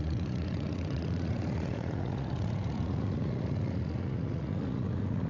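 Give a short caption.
A long procession of large touring motorcycles riding past, their engines making a loud, continuous rumble, with single bikes' engine notes rising and falling as they go by.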